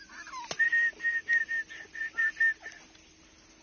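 Dachshund puppies whimpering faintly, then a sharp click and a quick run of about eight short whistle-like notes, all on the same pitch, about four a second, stopping after about two seconds.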